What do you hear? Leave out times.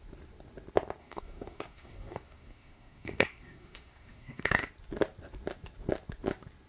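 Close-miked eating sounds: a person biting and chewing crunchy food, making irregular crisp crunches and sharp mouth clicks, some much louder than others.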